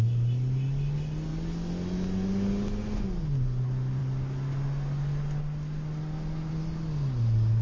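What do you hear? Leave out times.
Hyundai HB20's 1.6 four-cylinder engine, breathing through a new sport-muffler exhaust, revving hard on a run.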